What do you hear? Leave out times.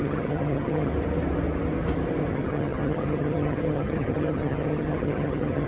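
Airbus A321 cabin noise at cruise, heard inside the cabin: a steady, unbroken rush of airflow and engine drone with a low hum underneath.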